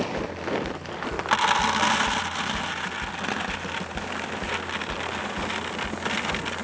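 Pecan-blend hardwood pellets pouring from a plastic bag into an empty plastic bucket: a dense, steady rattle of pellets hitting the plastic. It starts about one and a half seconds in, after some rustling of the bag.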